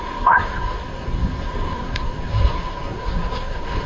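Knife tip prying and scoring into a wooden try stick, with a few faint clicks of the blade in the wood. A short, loud, sweeping squeak comes about half a second in.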